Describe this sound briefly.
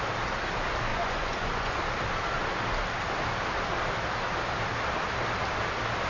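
Steady rain falling on a forested mountainside, an even wash of patter with a few sharper drops close by.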